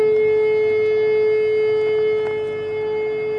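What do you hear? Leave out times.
Sightseeing boat's horn sounding long, steady blasts as a farewell signal.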